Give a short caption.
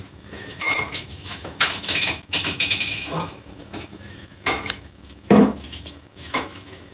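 Mentos mints dropped into a small glass cup, clicking against the glass in single clinks and a short rattle of several in a row.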